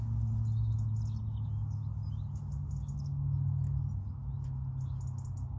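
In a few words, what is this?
air rifle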